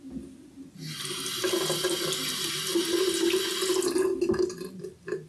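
Sink tap running for about three seconds while the safety razor is rinsed under it, then shut off.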